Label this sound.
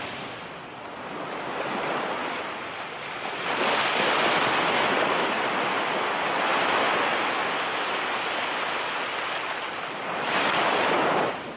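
ocean waves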